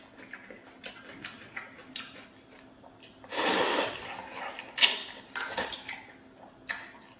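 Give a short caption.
A person slurping stir-fried noodles from a stainless steel bowl: about five long loud slurps, with chopsticks clicking and tapping on the metal bowl and chewing in between.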